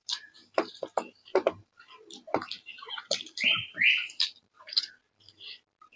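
Eating sounds of chicken curry and rice: a run of short, wet clicks and smacks from chewing and lips, with two brief hissing sounds about three and a half seconds in.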